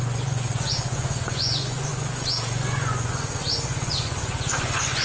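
Outdoor ambience: a bird repeating short, falling chirps every half second to a second, over a steady high-pitched insect drone and a faint low hum.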